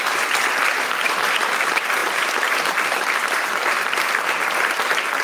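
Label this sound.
applause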